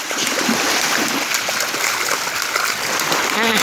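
Shallow seawater splashing and sloshing around a person's legs as he wades in, with small waves washing in the shallows. A voice speaks briefly near the end.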